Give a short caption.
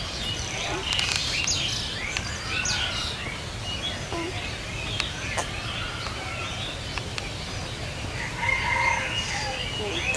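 Many birds chirping and calling in the trees, a dense chorus of short, high, quick calls.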